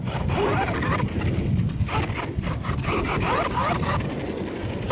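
R/C monster truck's electric motor whining up and down with the throttle as the truck drives on dirt, with tires scrabbling and grit rasping under it.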